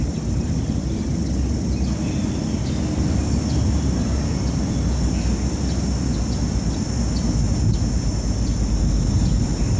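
Outdoor ambience: a steady low rumble under a steady high hiss, with faint short bird chirps scattered through and a couple of soft thumps, one about seven and a half seconds in and one at the end.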